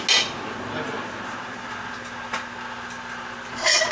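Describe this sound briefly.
Kitchenware clinking: wooden chopsticks knocking against a stainless steel noodle bowl and being set down.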